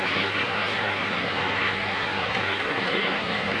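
Steady background hum and hiss from a running machine, with a low buzz that holds level and pitch throughout.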